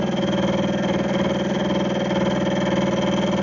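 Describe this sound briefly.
Milling machine running steadily with a 10 DP gear cutter turning on its arbor, cutting a tooth into a metal gear blank.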